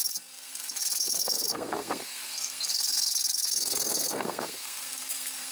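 Hand file rasping across the steel of a knife blank cut from a lawn mower blade and clamped in a bench vise: two long strokes about two and a half seconds apart, with a steady high chirring behind them.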